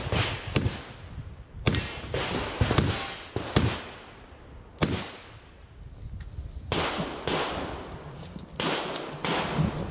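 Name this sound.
gunshot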